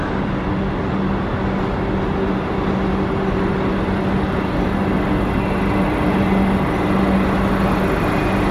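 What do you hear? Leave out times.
Vande Bharat Express electric train set rolling in at low speed.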